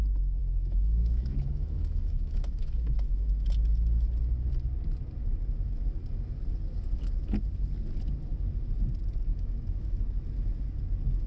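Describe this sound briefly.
Car driving along a street, heard from inside the cabin.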